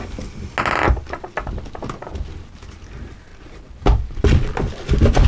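Chunky potting substrate rattling and a plastic plant pot clicking and knocking as a plant is pressed into it by hand, with a short rustle about a second in and a run of louder knocks and thumps near the end.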